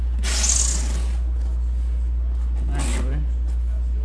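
Cardboard shipping case being opened: a loud hissing scrape of cardboard about half a second in, a shorter one about three seconds in, over a steady low hum.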